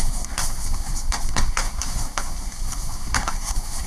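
Chalk writing on a blackboard: an irregular run of sharp taps and short scratches as a word is written out.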